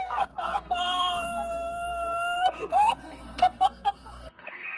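A rooster crowing: a few short notes, then one long held crow that breaks off abruptly and falls away, followed by a few sharp clicks.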